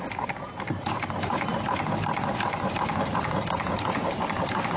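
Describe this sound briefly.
Homemade spark-ignition petrol engine running at high speed, a fast even firing beat with mechanical clatter from its flywheel and connecting-rod linkage.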